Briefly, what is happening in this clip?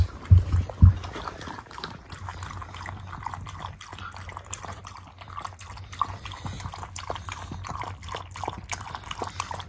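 Shiba Inu lapping water from a bowl in a quick, steady run of small splashes and tongue clicks.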